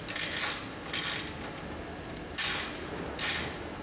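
A 10 mm socket ratchet working the engine's sump plug loose: a handful of short ratcheting clicks at uneven intervals.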